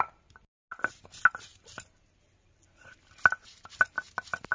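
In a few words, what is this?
grinding stone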